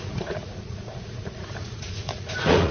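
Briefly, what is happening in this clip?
Light clicks and knocks of things being handled on a wooden table over a low room hum.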